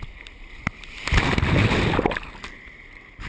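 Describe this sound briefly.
Surf and whitewater rushing over a camera mounted on a bodyboard at water level.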